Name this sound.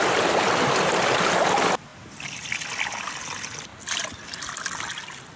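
water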